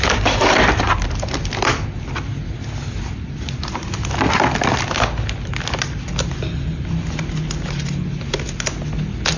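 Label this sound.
plastic wrap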